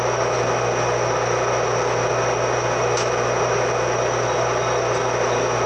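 Steady electrical hum inside a JR West 105 series electric train standing still at a station, its auxiliary equipment running while the traction motors are idle. A thin, steady high insect trill comes from outside.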